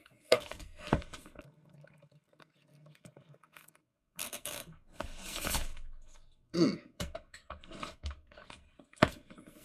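Handling noise from a plastic UK wall socket and its cable being moved about: a few sharp knocks and clicks, with a stretch of rustling in the middle.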